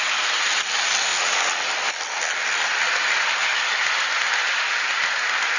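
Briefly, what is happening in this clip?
An HO-scale model passenger train running past on the layout track, its wheels rattling along the rails.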